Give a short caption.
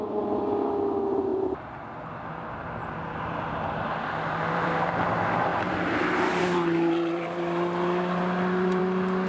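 Porsche GT4's flat-six through a valved exhaust with catted headers.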